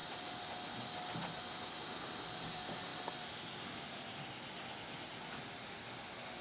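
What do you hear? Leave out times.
Steady high-pitched insect chorus, a continuous shrill drone with no break.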